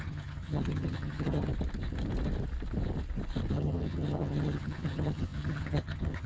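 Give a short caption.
Mountain bike rolling fast down a dirt trail: wind buffets the camera microphone over a steady tyre rumble, with frequent knocks and rattles as the bike goes over bumps.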